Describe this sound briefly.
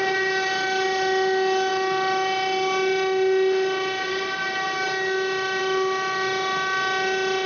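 Thompson 8CX 96x30 surface grinder running: a loud, steady whine with many overtones that holds its pitch throughout.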